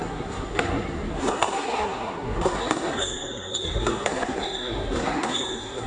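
Squash rally: sharp knocks of the ball off rackets and the court walls every half second to a second, echoing in the enclosed court. From about halfway on come short high squeaks of court shoes on the wooden floor.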